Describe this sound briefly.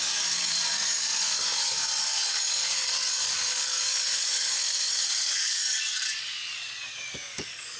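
Power saw with a diamond blade cutting concrete roof tile.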